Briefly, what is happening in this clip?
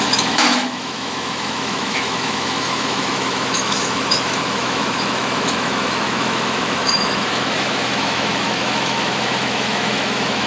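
Diesel engine idling steadily, with steel log chains clinking and clanking against the logs and trailer.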